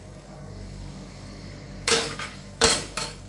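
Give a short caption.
Chicken strips sizzling in a stainless steel frying pan.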